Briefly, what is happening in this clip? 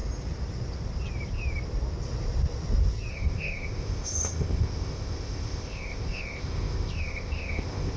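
Insects trilling steadily in one high unbroken tone over a low rumble.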